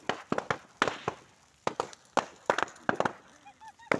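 A bonfire of bamboo poles and straw burning hard, giving off loud, irregular sharp cracks and pops several times a second as the burning poles split and burst.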